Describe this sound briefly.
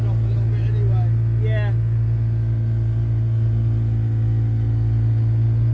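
Mariner two-stroke outboard motor running steadily at speed, with the rush of water and wind from the boat.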